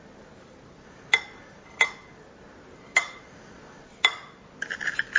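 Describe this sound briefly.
A metal spoon clinking against ceramic ramekins while spreading sugar over crème brûlée custards.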